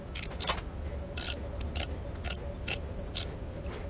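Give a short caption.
Metal hand tools clicking and ticking as a screw extractor is worked into a broken bolt in a cylinder head: about a dozen separate sharp clicks spread out.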